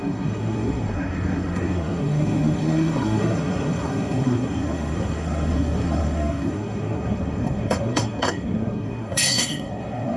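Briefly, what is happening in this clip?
Steady rumble of passing road traffic.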